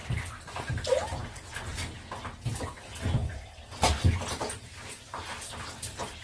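Water sloshing and dripping in a small plastic bath tub as a wet puppy is lifted and handled in it, in irregular small splashes and clicks.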